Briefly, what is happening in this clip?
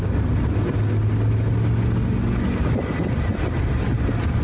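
BMW E60 M5's S85 V10 engine running with all four VANOS solenoids newly replaced but not bled.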